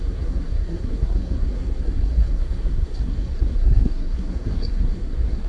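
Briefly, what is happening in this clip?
Passenger train running at speed, a steady low rumble heard from inside the carriage.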